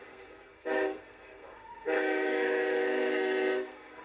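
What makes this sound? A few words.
train horn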